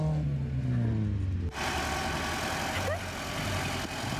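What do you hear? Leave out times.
An off-road SUV's engine revving.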